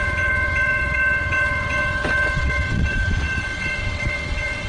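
CSX intermodal freight train rumbling past while a bell rings at an even beat of about two and a half strikes a second, typical of a railroad grade-crossing bell.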